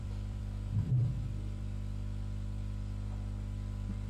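Steady low electrical hum from the microphone's sound system, with one short low sound about a second in.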